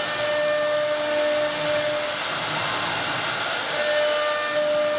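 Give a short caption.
CIMTECH 1325 CNC wood router running.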